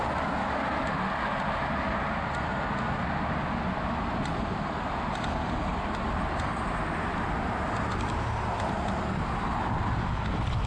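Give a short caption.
Scooter ride along a city street: a steady rumble and hiss of tyres on asphalt and moving air, with a few light clicks.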